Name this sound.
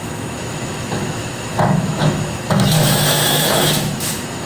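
cordless drill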